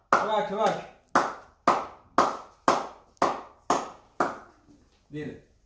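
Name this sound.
clapping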